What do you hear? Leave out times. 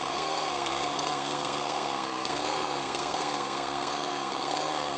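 Losi MTXL's 23cc two-stroke gas engine idling steadily during break-in.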